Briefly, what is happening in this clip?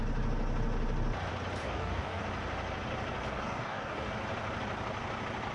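Diesel semi-truck engines idling steadily.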